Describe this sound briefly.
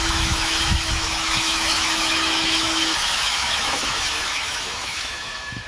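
Steam-hauled passenger train rolling past: a steady rush of wheel and steam noise with low knocks from the wheels.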